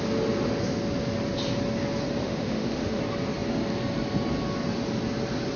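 Steady whir of an electric blower fan keeping an inflatable bouncy play structure inflated, with a constant hum.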